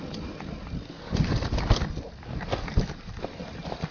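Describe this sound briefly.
Mountain bike riding down a dirt trail: tyres rolling over the ground and the bike clattering and rattling over bumps in an uneven stream of knocks.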